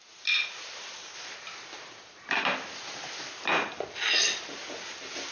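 A few scattered light knocks and clinks, as of small objects being handled or set down in a quiet wooden room.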